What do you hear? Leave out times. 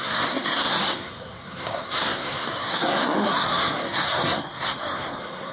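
Fabric rustling and soft bumps of a toddler clambering over upholstered sofa cushions and a large soft cushion, in several short bursts.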